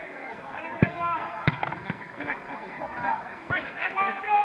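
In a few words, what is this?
football players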